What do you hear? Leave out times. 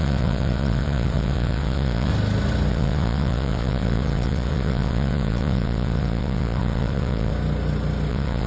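Engines of a tractor and an in-line round-bale wrapper running steadily while bales are loaded and wrapped.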